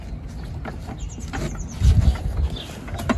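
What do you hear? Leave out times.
A 12V lithium iron phosphate car battery being set down and settled in its battery tray.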